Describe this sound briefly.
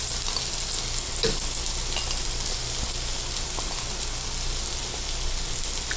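Canned corned beef and onions sizzling in oil in a stainless steel sauté pan, the burner just switched off. It is a steady crackling hiss.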